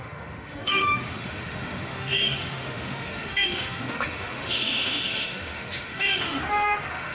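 Vehicle horns honking over steady street traffic noise: several short toots, with longer ones in the second half.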